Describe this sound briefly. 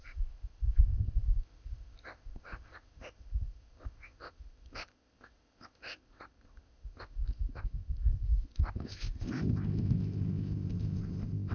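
Eurasian magpies giving short, harsh chattering calls around a feeding bearded vulture, over gusty wind rumble on the microphone.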